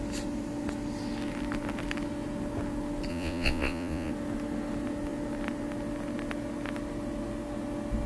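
Steady low hum over a faint hiss, with a few soft clicks scattered through, the loudest a close pair about three and a half seconds in.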